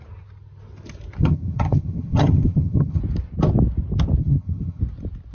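Clicks and knocks of a car's rear door being opened, a run of sharp strokes starting about a second in, the loudest about two and three and a half seconds in.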